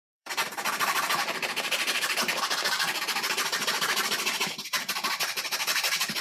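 Hobby knife blade shaving a small wooden rod, carving it round: a steady run of quick scraping strokes, with a short break just after the start.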